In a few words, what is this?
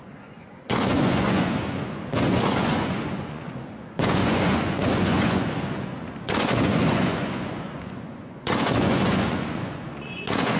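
fireworks cake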